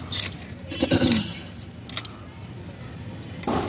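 Bangles clinking on the wrists and Malabar spinach stems snapping and rustling as leaves are picked off by hand, in a few short bursts, the loudest about a second in and another near the end.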